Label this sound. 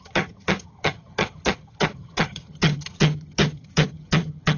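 axe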